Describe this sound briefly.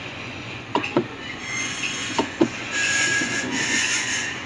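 Rotary control knob of a DIGI IFT-Pro+ interferential therapy unit being turned by hand, giving sharp plastic clicks, mostly in quick pairs, as the settings step.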